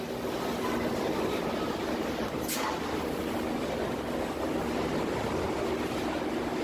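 Steady drone of machinery across a factory floor, a dense mechanical din with a low hum in it. A brief, sharp noise cuts through about two and a half seconds in.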